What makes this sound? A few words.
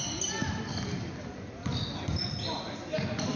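basketball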